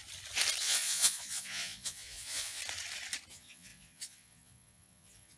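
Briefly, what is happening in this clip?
Dry leaves and weedy brush rustling and crackling as something pushes through the undergrowth, in two spells.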